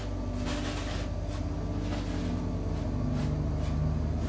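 Large bristle brush swishing back and forth across an oil-painted canvas, about two soft strokes a second, over a low steady hum.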